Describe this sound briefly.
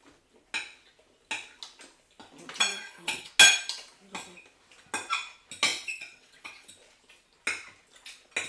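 Metal forks clinking and scraping on ceramic plates and glass dishes, in irregular sharp clinks.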